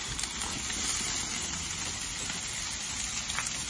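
Chicken pieces and meat-and-vegetable skewers sizzling on a barbecue grill, a steady hiss, with a few clicks of metal tongs against the grill.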